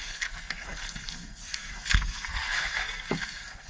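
Gillnet being hauled by hand over the side of a boat: water splashing and dripping off the mesh, with several short knocks against the hull, the loudest about one and a half seconds in.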